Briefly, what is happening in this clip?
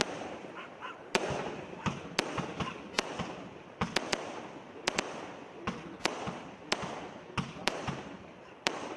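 Manta 42-shot single-ignition barrage firework firing shot after shot.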